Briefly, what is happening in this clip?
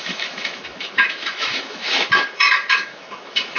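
Light clinks and taps of a toilet tank's metal bolts, washers and porcelain being handled while the tank is fitted to the bowl, coming at irregular intervals, a few of them with a brief ring.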